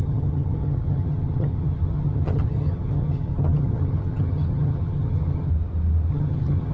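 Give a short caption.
Steady low motor rumble.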